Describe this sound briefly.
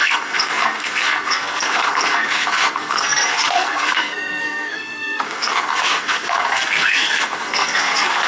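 Cat's Meow toy's motorized wand sweeping under its nylon cover, giving long stretches of rustling and scraping.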